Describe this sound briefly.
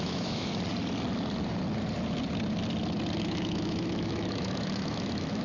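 A steady stream of cruiser and touring motorcycles passing close by, their engines running loudly and continuously, with a few rising revs as bikes go past.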